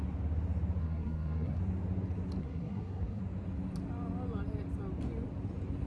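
A steady low mechanical hum, like a vehicle engine running, over outdoor street ambience. A few light clicks come in the middle of it, and faint wavering voices or chirps are heard near the end.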